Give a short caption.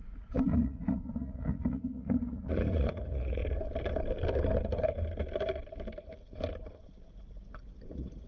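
Water gurgling and sloshing around an underwater camera during a night spearfishing dive, with scattered sharp clicks and knocks.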